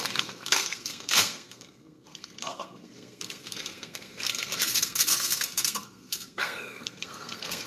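Crinkling and rustling of cookie packaging being handled and opened, in irregular bursts with sharp clicks; one click about a second in is the loudest.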